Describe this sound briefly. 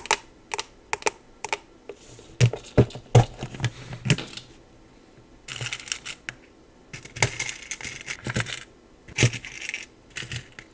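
Clear plastic nail-tip case being handled and opened, with plastic clicks and light clattering as fingers sort through the soft-gel extension tips in its compartments.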